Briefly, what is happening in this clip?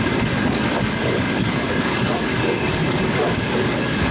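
Freight train of open gondola wagons rolling past close by.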